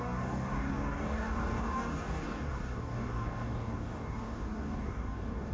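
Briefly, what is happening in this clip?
Ferrari 360 Spider's 3.6-litre V8 engine under way, its pitch climbing with the revs and falling back again and again as the F1 paddle-shift gearbox changes gear.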